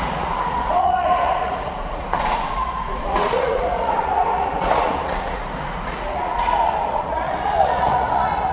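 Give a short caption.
Ice hockey game sounds: spectators' voices talking and calling out throughout.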